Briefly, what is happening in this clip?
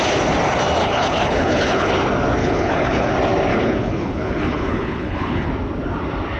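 Airbus A319 twin jet engines at takeoff thrust as the airliner lifts off and climbs away.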